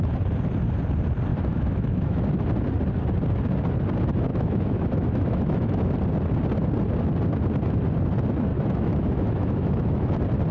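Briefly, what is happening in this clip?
Steady wind buffeting on a phone microphone in a vehicle moving at motorway speed, with road noise underneath, loud enough to nearly overload the recording.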